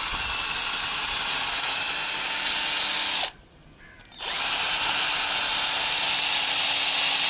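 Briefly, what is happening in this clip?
12 V cordless drill running its bit into red brick, with the motor under load on a freshly fitted lithium-ion battery pack.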